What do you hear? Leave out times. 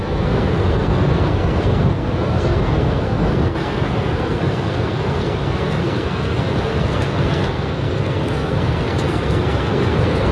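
Steady wash of breaking surf from a typhoon swell.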